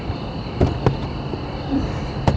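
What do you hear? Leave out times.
Crickets chirring steadily at night, with a handful of short knocks and clicks as a suitcase is handled and lifted out of a car's open hatchback.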